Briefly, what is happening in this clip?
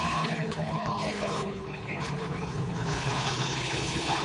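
A pack of pure stock race cars running past on a short oval track, several engines sounding together at full throttle with tyre noise.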